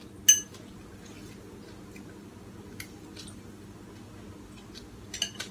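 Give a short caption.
Chopsticks clicking and clinking against a large ceramic bowl while noodle soup is eaten.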